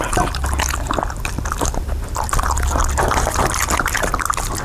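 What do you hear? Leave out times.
Two dogs eating stir-fried quail eggs in sweet-sour tamarind sauce off plates, heard close up: wet smacking, licking and chewing.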